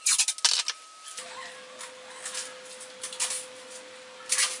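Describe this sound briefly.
Irregular clicks, taps and short rattles of a caulking gun and its sealant tube being handled and the nozzle worked on, with a faint steady hum underneath.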